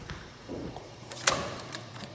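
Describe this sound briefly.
Footsteps across a hard floor.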